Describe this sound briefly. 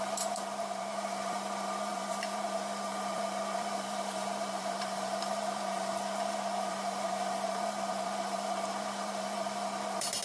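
Steady whirring hum of a kitchen fan running. A few sharp clicks and knocks of a wooden spoon against a steel pot cut through it.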